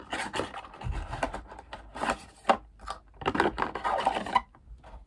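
A small cardboard product box being opened and handled: irregular scratching and rubbing of cardboard and packaging, stopping about four and a half seconds in.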